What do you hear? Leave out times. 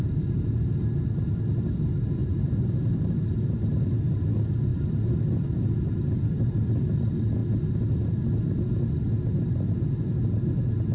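Steady low rumble of a Boeing 777-200 jetliner heard from inside the passenger cabin: jet engine and airflow noise, with a faint steady whine above it.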